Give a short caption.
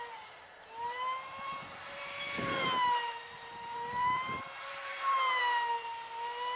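Electric brushless motor and small propeller of a foam-board RC pylon racer whining at high throttle in flight.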